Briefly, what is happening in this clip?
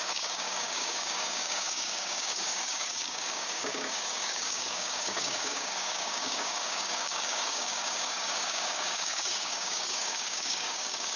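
Motorized boosters of a Hot Wheels Mega Loop Mayhem track set running, a steady whirring noise with fast fine ticking.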